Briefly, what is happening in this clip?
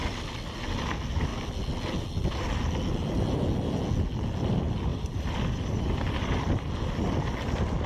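Mountain bike riding fast down a dirt trail: wind rushing over the microphone, with tyre noise on the dirt and frequent knocks from the bike going over bumps.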